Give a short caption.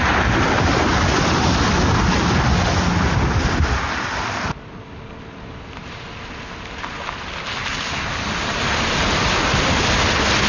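Chevrolet Silverado pickup driving on a muddy dirt road: engine and tyre noise, with wind buffeting the microphone.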